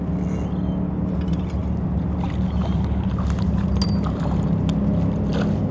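Water splashing and slapping beside a kayak as a hooked bream thrashes at the surface near the hull, in scattered short bursts, over a steady low hum.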